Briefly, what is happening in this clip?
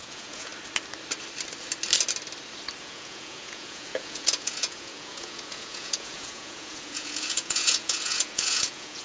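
Scattered light clicks and taps from handling a plastic squeeze bottle of thin grease and the gears of an open riding-mower transaxle case. The clicks come in small clusters with quiet gaps between.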